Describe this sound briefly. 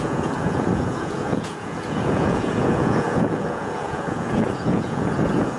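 Embraer VC-2 (E190) jet on final approach, its two turbofans making a continuous roar. The low rumble under it rises and falls unevenly.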